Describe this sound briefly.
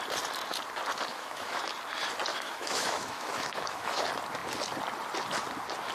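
Footsteps walking over a gravel and gritty tarmac path, a steady irregular run of crunching steps.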